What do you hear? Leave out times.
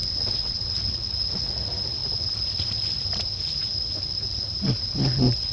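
Steady high-pitched drone of insects over a low steady rumble.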